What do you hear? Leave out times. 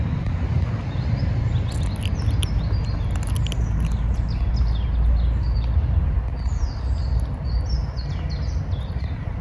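Small birds chirping repeatedly in short downward-sweeping calls over a steady low background rumble, with scattered sharp clicks of kittens crunching dry kibble.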